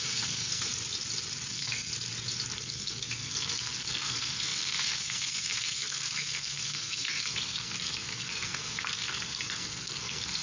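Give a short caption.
Masala-coated fish pieces frying in hot mustard oil, a steady dense sizzle and crackle just after they have gone into the pot flesh-side down.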